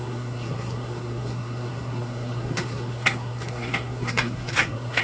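Eating sounds from chewing a spoonful of avocado: a handful of short, wet clicks and smacks in the second half, over a steady low hum.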